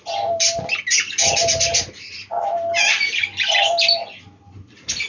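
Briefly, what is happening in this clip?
Budgerigars chirping and chattering in quick, high, irregular calls.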